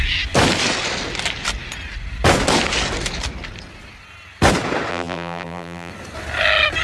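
Three high-powered rifle shots roughly two seconds apart, each a sharp crack followed by a rolling echo.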